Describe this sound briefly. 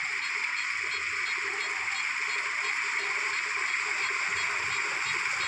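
Kubota DC105X combine harvester running while it harvests rice: a steady high whir and hiss with a few thin whining tones, growing gradually louder as the machine comes closer.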